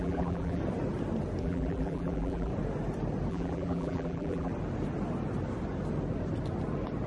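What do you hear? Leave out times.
Steady crowd hubbub in a busy railway station concourse: many people walking and talking, their voices blurred into one continuous noise.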